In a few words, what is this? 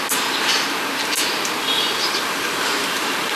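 ambient noise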